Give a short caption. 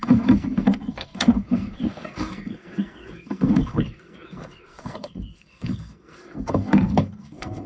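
Handling noises as a silicone intake hose and its metal clamps are worked into place among the plastic parts of an engine bay: irregular knocks, clicks and rubbing, with a few short low-pitched sounds mixed in.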